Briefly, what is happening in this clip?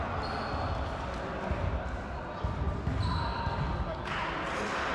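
Indoor volleyball play in a large, echoing sports hall: thuds of the ball and players' feet.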